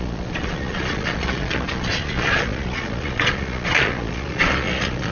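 Handling noises on a wooden rabbit hutch's wire-mesh door: scattered light clicks and rattles of wire and mesh as a small solar fan is fastened on with wire, with one sharp knock about three and a half seconds in.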